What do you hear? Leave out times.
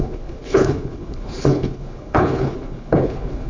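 Chef's knife chopping chayote squash into cubes on a wooden cutting board.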